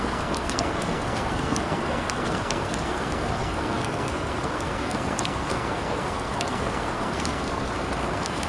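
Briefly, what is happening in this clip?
Steady rain: an even hiss of rainfall with many small, sharp drop ticks scattered through it, and a few louder ones now and then.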